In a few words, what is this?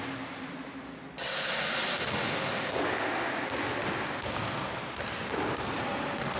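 basketball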